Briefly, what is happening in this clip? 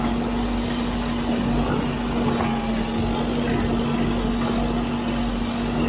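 Huddig 960C6 backhoe loader working a boom-mounted hydraulic brush cutter, a steady machine hum throughout. Short sharp cracks and snaps come now and then as the cutter chops through brush and branches.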